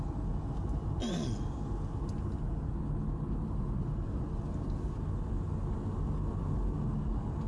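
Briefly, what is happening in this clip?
Steady road and engine noise heard inside a moving car's cabin.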